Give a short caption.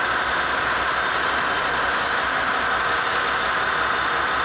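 JR West KiHa 40-series diesel railcar idling at a standstill, its engine running with a steady, unchanging drone.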